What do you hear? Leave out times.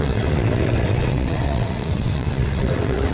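Coal train's hopper wagons rolling past close by.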